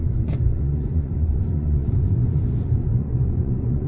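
Steady low rumble of a car moving at road speed, heard from inside the cabin: engine and road noise, with a short click about half a second in.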